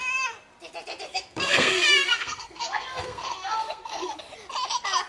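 A baby laughing in short high-pitched bursts, the loudest about one and a half seconds in, followed by a run of shorter vocal sounds.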